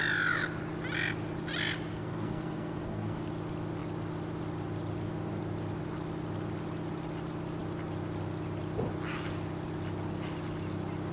A detailed recording of wildlife and suroundings at the bend of the River Coquet as it leaves the cozy village of Warkworth, Northumberland.
Recorded on an early Saturday afternoon in the Spring 2015.
Morpeth, UK